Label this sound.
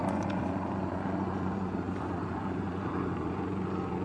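motor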